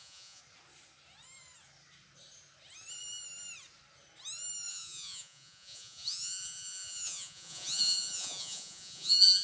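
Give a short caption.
Newborn kittens mewing.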